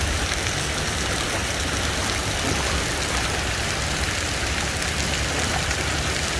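Steady rush of splashing water from an outdoor pool's water jets and water slide, with a low rumble underneath.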